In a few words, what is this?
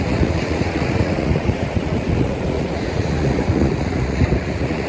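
ocean waves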